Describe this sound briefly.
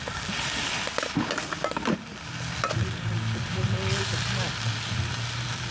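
Metal ladle scraping and clanking against a steel wok as vegetables are stir-fried, over a steady sizzle of hot oil.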